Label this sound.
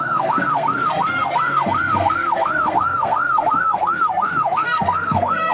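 ambulance siren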